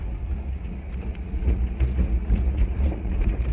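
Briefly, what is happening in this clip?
Car driving in town, heard from inside the cabin.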